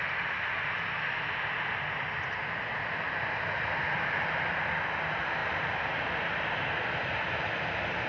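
Boeing 737-800 jet's CFM56-7B turbofan engines running steadily at taxi power as the airliner taxis onto the runway before takeoff.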